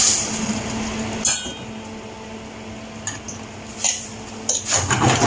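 Spaghetti dropped into hot clam stock in a stainless steel pan with a short splash and hiss, then a metal fork clinking and scraping against the pan as the pasta is stirred, busiest near the end.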